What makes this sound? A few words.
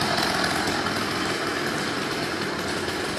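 bicycle motor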